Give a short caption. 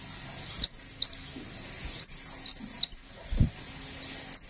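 Crimson sunbird calling: sharp, high chirps, singly and in quick runs of two to four, repeated all through with short gaps.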